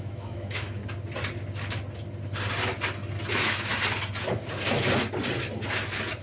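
Plastic bag rustling and crinkling in irregular bursts as bread is handled, louder after the first couple of seconds, over a low steady hum.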